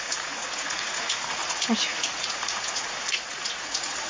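Heavy rain falling on a wooden porch deck: a steady hiss with frequent sharp splats of single drops striking close by.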